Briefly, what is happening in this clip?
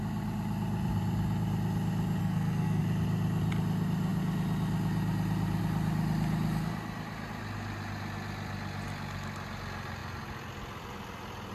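Freightliner M2 truck's Cummins ISB diesel idling steadily, its level rising and falling.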